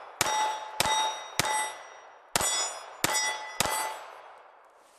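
Six pistol shots from a Taurus Spectrum .380 ACP firing Fiocchi 95-grain target loads, in two quick groups of three, each hit answered by the ringing of a steel target plate. The ringing dies away over the last second or so.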